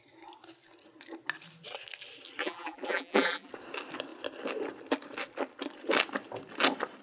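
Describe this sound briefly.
Close-miked chewing and crunching as a person eats a mouthful of bulgogi and rice, with many short irregular clicks and wet mouth sounds.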